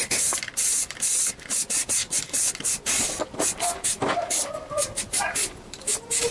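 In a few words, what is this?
angle grinder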